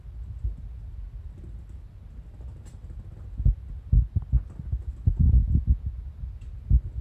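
Kittens scampering and pouncing on tatami mats: irregular soft thuds of their paws, coming thick and fast from about halfway through, over a steady low hum.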